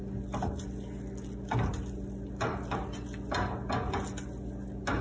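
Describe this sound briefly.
A plastic meat chopper jabbed down into raw ground sausage in a frying pan: about ten irregular soft knocks as it strikes the pan, over a faint steady hum.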